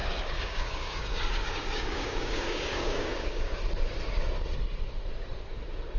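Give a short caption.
Twin turbofan engines of a British Aerospace BAe 125-800A business jet passing on landing.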